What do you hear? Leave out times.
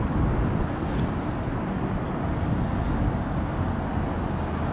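Road traffic passing steadily: a continuous wash of engine and tyre noise, with vehicle engines swelling and fading now and then.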